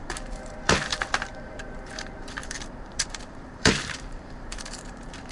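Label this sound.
hammer on tile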